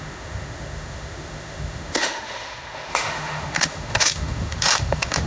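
A single shot from a Type 38 Arisaka bolt-action rifle firing 6.5x50 Arisaka, about two seconds in. It is followed by a quick series of metallic clicks and clacks as the bolt is worked to eject the case and chamber the next round.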